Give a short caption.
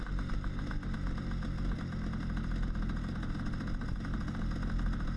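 Rotax 256 twin-cylinder 250cc two-stroke superkart engine running under way, its pitch rising and falling.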